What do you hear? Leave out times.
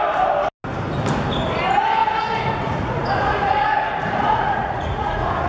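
Volleyball rally in a large gym: the ball struck in passes, sets and spikes with sharp smacks that echo through the hall, under players' shouts and calls.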